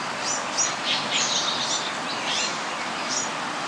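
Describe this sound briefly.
Many birds chirping and calling at once over a steady background hiss, in a dense stream of short, high notes.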